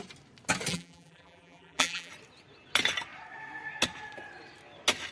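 Pickaxe striking stony soil while digging, about six blows roughly a second apart, each a sharp crunching knock.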